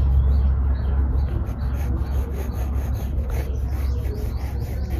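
Graphite pencil scratching across textured drawing paper in quick, short sketching strokes, several a second, over a low steady hum.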